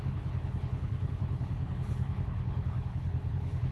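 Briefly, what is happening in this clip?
Turbocharged side-by-side UTV engine revving up and down in repeated sweeps as it is driven around a muddy dirt track, over a constant low rumble.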